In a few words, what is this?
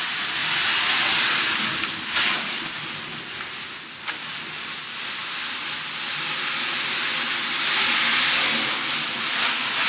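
suction excavator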